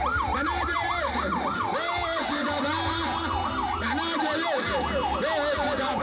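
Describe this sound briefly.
Several vehicle sirens sounding together, each in quick, repeated rising-and-falling glides that overlap steadily, with voices underneath.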